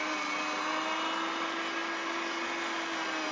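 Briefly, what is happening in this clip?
Anko 300 W electric meat mincer's motor running steadily as it grinds a whole raw carrot, a loud, even whine; it takes the carrot without struggling.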